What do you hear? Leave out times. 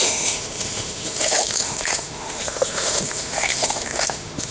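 Hands kneading and squelching wet mud plaster mixed with straw chaff in a metal tub: faint, irregular wet squishes and crackles.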